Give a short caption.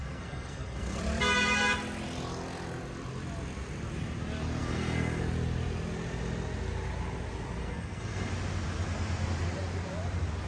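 Vehicle horn honking in street traffic.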